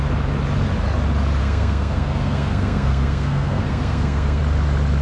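Steady low machinery drone with a rushing noise over it.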